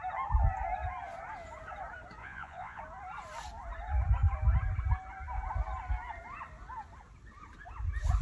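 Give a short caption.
A pack of coyotes howling and yipping together.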